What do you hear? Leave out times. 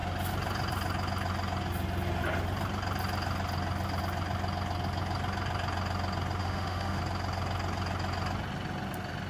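John Deere utility tractor's diesel engine running steadily as its front loader lifts a large sweeper brush.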